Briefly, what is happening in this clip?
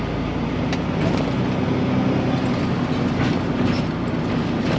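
Heavy diesel truck engine idling with a steady low hum, with a few sharp knocks and clatters now and then.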